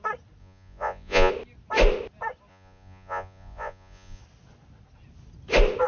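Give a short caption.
Hunting dog barking.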